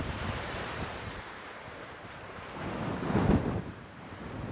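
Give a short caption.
Waves lapping on a lake shore in strong wind, with wind buffeting the microphone.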